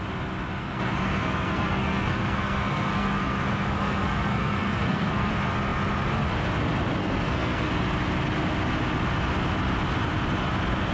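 Yamaha Super Ténéré adventure bike's parallel-twin engine running hard at high speed, heard from the saddle under heavy wind noise. The engine note shifts about six seconds in.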